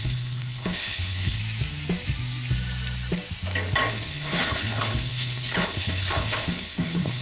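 Grated bottle gourd sizzling in hot oil with cumin seeds in a stainless steel frying pan. The sizzle swells about half a second in, when the gourd hits the oil. It is crossed by short strokes of a silicone spatula stirring and scraping the pan, the sharpest about three and a half seconds in.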